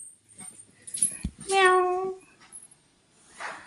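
A pet dog whining once, a short whine held at one pitch about two seconds in.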